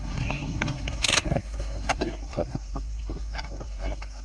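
Scattered clicks and knocks of hand tools on the steel track of a Komatsu excavator as the track shoe bolts are worked on, with one sharper knock about a second in, over a low steady hum.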